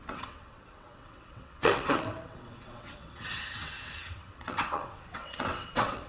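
Scattered light clicks and knocks of metal cake-decorating tools against a metal cake turntable, with a short scraping hiss about three and a half seconds in as a palette knife wipes cream off the turntable's edge.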